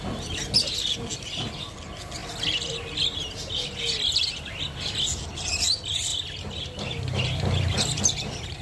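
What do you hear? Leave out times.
A flock of caged budgerigars chirping and chattering continuously, a dense stream of short, high-pitched calls.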